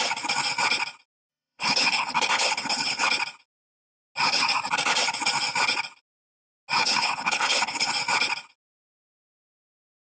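Pencil scratching on paper in four bursts of writing, each about a second and a half long with short gaps between. The bursts look alike, like the same scribble repeated.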